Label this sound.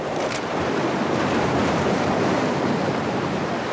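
ocean waves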